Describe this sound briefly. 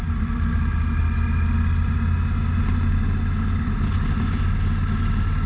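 Motorcycle engine running at road speed, heard from a bike-mounted camera with wind noise on the microphone.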